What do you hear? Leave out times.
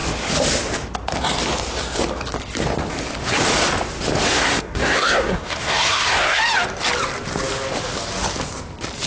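Hands unboxing an LED tube light: a cardboard box sliding open, a plastic sleeve crinkling and a padded nylon carry case being handled, in irregular rustles and scrapes.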